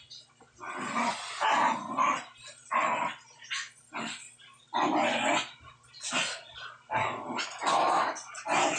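Dogs barking repeatedly, a dozen or so short barks with brief gaps between them.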